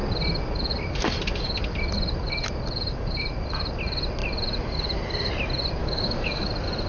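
Crickets chirping faintly at night: an even run of short, high chirps about three a second, with a second, lower chirp repeating about twice a second. A single sharp click about a second in.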